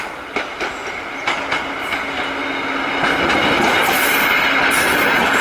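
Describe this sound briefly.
Railway inspection car passing on the track: its wheels beat a run of sharp clacks over the rail joints as it draws near.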